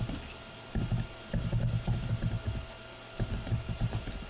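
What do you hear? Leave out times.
Computer keyboard being typed on, faint, in several short bursts of keystrokes with brief pauses between.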